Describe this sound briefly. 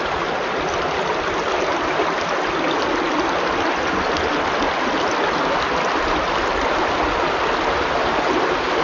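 Shallow rocky stream running over stones and small riffles, a steady rush of water.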